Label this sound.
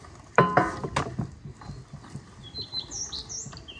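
nut grinder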